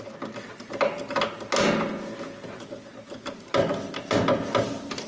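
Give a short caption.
Irregular small clicks, taps and scrapes of wires being worked into a plastic terminal block by hand.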